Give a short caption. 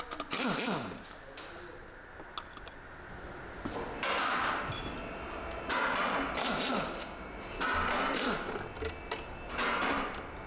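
Metal hand tools knocking and clattering against a car engine as it is unbolted and stripped down: short sharp clanks at irregular intervals, some ringing briefly.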